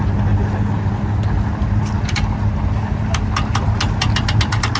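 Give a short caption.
An engine idling steadily.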